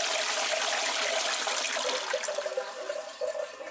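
Toilet flushing: a loud rush of water into the bowl that fades over the last two seconds as the bowl drains.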